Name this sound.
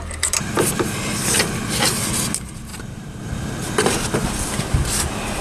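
power tool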